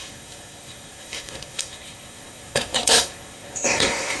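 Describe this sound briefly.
Quadcopter frame parts being handled and fitted together by hand on a wooden workbench: scattered sharp clicks and knocks of the arms and frame plates.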